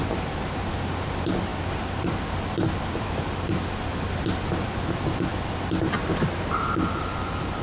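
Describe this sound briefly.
Computer mouse clicking about a dozen times at irregular intervals, faint against quiet room hiss.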